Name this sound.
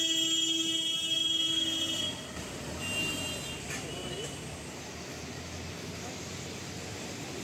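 car horn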